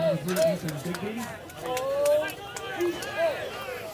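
Men's voices talking and calling, quieter than the play-by-play commentary, with a few sharp clicks.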